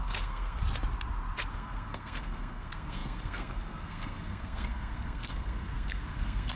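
Footsteps in snow and slush at an even walking pace, about three steps every two seconds.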